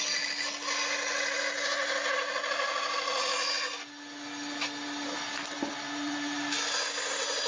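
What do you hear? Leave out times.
Band saw running with a steady hum, its blade cutting along a curve through pine boards.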